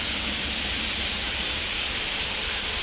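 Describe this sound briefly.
Wind buffeting the microphone, a pulsing low rumble over a steady rushing hiss.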